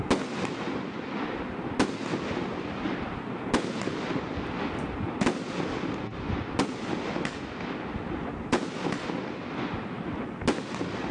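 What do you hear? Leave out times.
Primed Pyrotechnics firework barrage cakes firing.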